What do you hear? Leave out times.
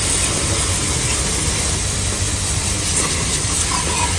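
Pressure washer spraying a steady jet of water onto the bare metal of the engine's water pump mounting surface: a continuous hiss.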